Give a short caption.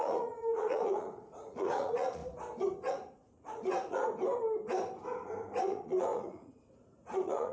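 Several kennel dogs barking almost without pause, the barks overlapping, in a hard-walled concrete-block kennel room.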